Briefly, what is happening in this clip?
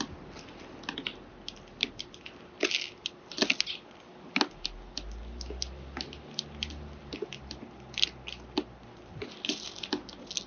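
Sparrow chicks pecking at food.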